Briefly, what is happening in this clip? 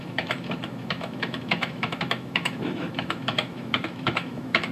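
Typing on a computer keyboard.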